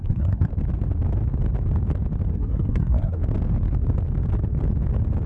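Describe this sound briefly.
Caterham Seven race car at speed on track, its engine running under heavy wind buffeting on the open-cockpit onboard microphone: a loud, steady rumble.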